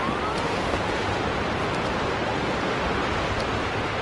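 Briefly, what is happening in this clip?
Steady rushing noise of surf washing onto a sandy beach, with faint voices.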